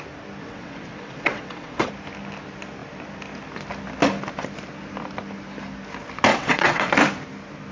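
Plastic window and cardboard of a boxed toy train package crackling and clicking as it is handled and turned over: a few single clicks, then a quick flurry of crackles near the end.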